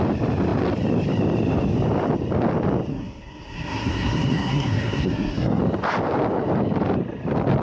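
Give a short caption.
Motorcycle on the move.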